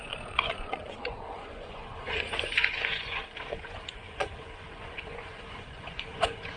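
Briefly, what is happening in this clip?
Gravel bike tyres rolling over a gravel road, small stones crackling and clicking under the tyres.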